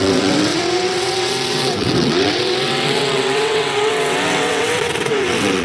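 Modified pulling tractor's engine running hard under load as it drags the sled down the dirt track. Its pitch holds high, then twice drops sharply and climbs back, about two seconds in and again near the end.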